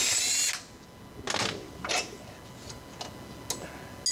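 Cordless power tool spinning out a steering-rack mounting bolt against an open-end wrench holding the nut, stopping under a second in. Then a few light clicks and taps of tools and hardware, and a sharp metallic clink near the end.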